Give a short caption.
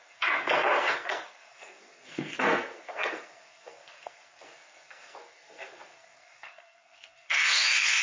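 A few knocks and clatters.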